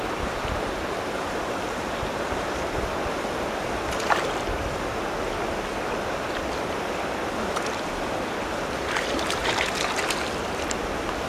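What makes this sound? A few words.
wind and water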